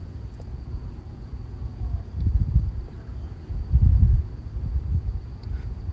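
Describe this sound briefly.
Scissors cutting a paper napkin and the napkin being handled on a tabletop: faint snips and paper rustling.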